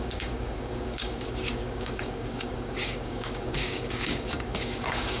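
A metallized anti-static bag holding a 1.8-inch SSD crinkling as it is handled, with irregular sharp clicks and short rustles.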